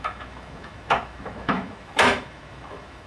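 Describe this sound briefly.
Wooden knocks and clunks from a small wooden wall cabinet being hung and its door fitted and closed.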